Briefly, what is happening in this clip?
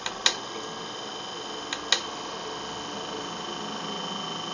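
Small electric motor running steadily, turning a 3D-printed Archimedes screw pump.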